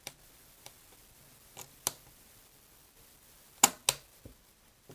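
Light clicks and taps from the metal levers and wheels of a 1970 Sony TC-120 cassette recorder's opened tape transport being moved by hand. A few faint ticks are followed by two sharper clicks close together about four seconds in.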